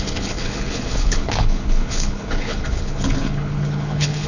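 A few faint clicks and taps over quiet room tone: one about one and a half seconds in, another around two seconds, and one near the end.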